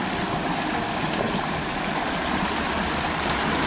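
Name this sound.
stream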